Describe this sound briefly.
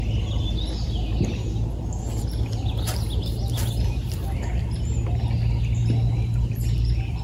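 Birds calling intermittently in short, high chirps, over a steady low hum, with a few sharp clicks.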